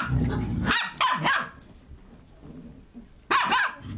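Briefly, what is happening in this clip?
Siberian husky puppies barking at one another in short, high-pitched bursts as they wrestle in play.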